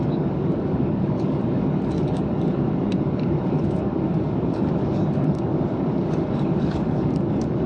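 Steady roar of an airliner's cabin in flight, with faint scattered ticks and rustles from football cards being handled close by.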